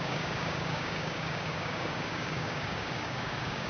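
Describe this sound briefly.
Steady outdoor background noise: an even hiss with a low hum underneath, and no distinct calls or knocks.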